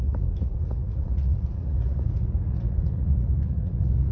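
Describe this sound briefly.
Low, steady rumble of a Toyota Corolla's engine and tyre noise heard from inside the cabin while driving.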